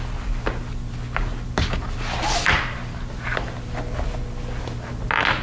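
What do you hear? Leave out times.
Unboxing handling sounds: the metal clasps and clips of a leather apron harness clinking and clattering, mixed with fabric rustling, in scattered sudden bursts over a faint steady low hum.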